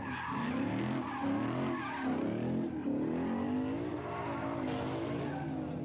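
Car engine revving high, its pitch wavering up and down, with tyres squealing through a smoky burnout.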